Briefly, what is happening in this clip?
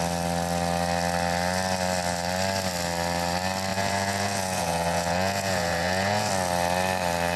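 Small engine of a wheeled trolley brush cutter running continuously, its pitch rising and falling again and again as the cutter is worked through tall grass.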